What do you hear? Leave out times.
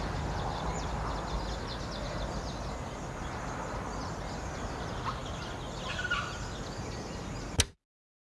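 Forest ambience: a steady, faint outdoor background with faint bird calls and a few light clicks and knocks.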